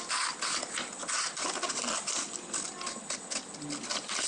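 Scissors snipping through a sheet of paper: a run of short, crisp cuts at an uneven pace, the sharpest a little past two seconds in.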